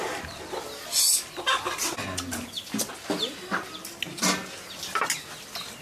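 Chickens clucking in short calls, with a few sharp clinks among them.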